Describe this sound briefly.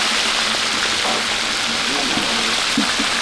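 Hot oil sizzling steadily in a large frying pot.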